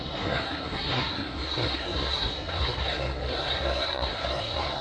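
Nitro glow engines of two radio-controlled helicopters running hard through 3D aerobatics, with a steady high whine and rotor noise that shift in pitch as the pilots load and unload the rotors.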